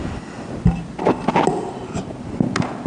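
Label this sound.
microphone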